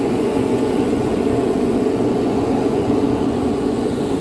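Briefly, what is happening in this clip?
Heavy ship's machinery running with a steady low drone.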